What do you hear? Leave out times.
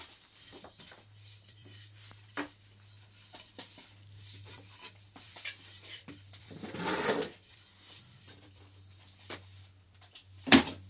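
Scattered light knocks, taps and rubbing sounds of handling and movement on wood.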